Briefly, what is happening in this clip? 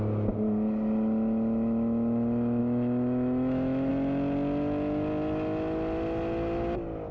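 BMW G80 M3's twin-turbo inline-six, with a non-resonated midpipe, pulling hard on track.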